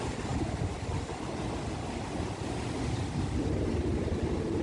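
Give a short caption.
Passenger train running, heard from on board through an open window: a steady rumble of the moving train mixed with wind on the microphone.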